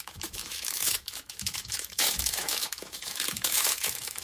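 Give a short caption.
Foil pouch of a Polaroid instant film pack being torn open by hand.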